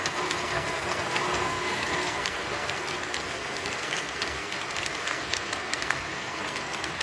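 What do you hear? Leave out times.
HO scale model coal train of plastic hopper cars rolling past on the track.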